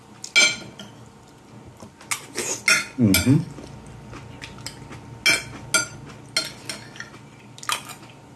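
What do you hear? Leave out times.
Metal spoon clinking and scraping against a ceramic plate while scooping up the last of the food, in scattered sharp clinks at irregular intervals.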